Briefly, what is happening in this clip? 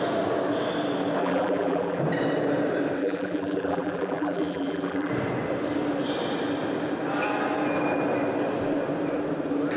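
Table tennis hall between points: a steady hum with scattered short high squeaks and faint voices.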